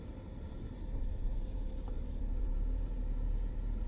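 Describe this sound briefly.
Cabin noise inside a 2019 Mercedes-Benz G-Class crawling along a dirt forest track.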